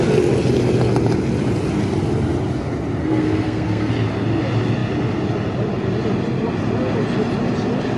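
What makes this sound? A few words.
race car engines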